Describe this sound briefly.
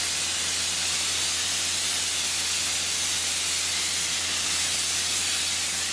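High-pressure dry ice blasting nozzle hissing loudly and without a break as it strips old paint from a ceiling, over a steady low hum.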